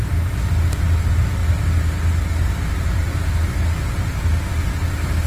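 Small-block Chevy 434 V8 idling at about 870 rpm on an engine dynamometer, a steady low rumble.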